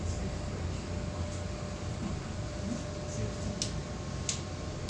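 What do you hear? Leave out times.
Portland Aerial Tram cabin riding along its cables: a steady low rumble and hum inside the cabin with a faint steady whine over it, and a few light ticks.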